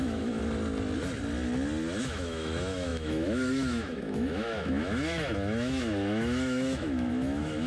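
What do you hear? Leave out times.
Engines running, their pitch rising and falling over and over as they rev up and down, with a steady low hum beneath.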